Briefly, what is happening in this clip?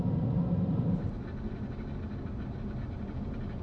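Steady cabin noise of a Boeing 777-300ER in cruise: a constant low rush of airflow and engine.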